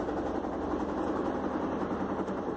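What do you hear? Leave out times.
Electrolux LF11 top-load washing machine spinning its basket.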